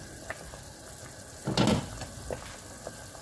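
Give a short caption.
Chicken and onion soup simmering in a stainless steel pot, a faint steady bubbling, stirred with a ladle. A few sharp knocks on the pot.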